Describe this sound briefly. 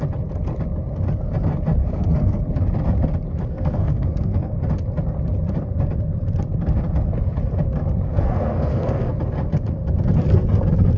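Motor vehicle driving along a snowy track.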